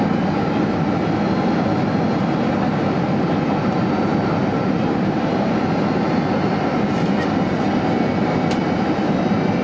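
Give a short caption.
Steady jet airliner cabin noise heard from inside the cabin in flight: engine and airflow roar with a constant hum and a faint high whine above it.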